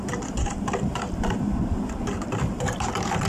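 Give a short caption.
Wire whisk beating thin batter in a stainless steel bowl.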